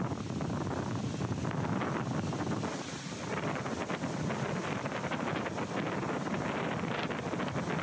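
Wind buffeting the microphone over the continuous wash of heavy surf breaking on the beach.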